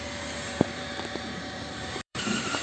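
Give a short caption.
360 S9 robot vacuum-mop running, a steady motor hum from under the sofa.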